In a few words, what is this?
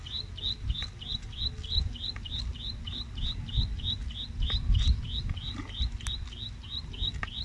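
bird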